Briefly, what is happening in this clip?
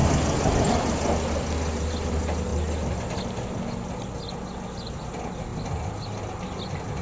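A flatbed pickup truck drives past and crosses a double-track railway level crossing, its engine and tyres loudest as it goes by. A run of sharp knocks follows as its wheels and rattling load bed bump over the rails.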